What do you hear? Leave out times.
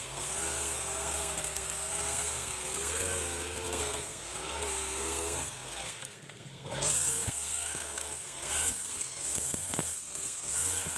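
Backpack brush cutter's small engine running while it cuts grass.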